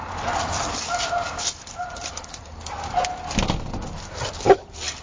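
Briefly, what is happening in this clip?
Dogs at play barking.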